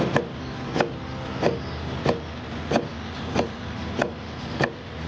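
Chinese cleaver slicing cured pork belly on a wooden chopping board: the blade knocks through the meat onto the board in a steady rhythm, about one stroke every two-thirds of a second, some ten strokes in all.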